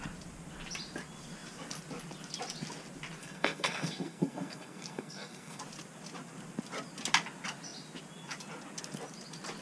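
A dog moving about on a concrete porch and jumping up against the house: scattered short taps and scrapes of its claws and gear, loudest about three and a half and six and a half seconds in.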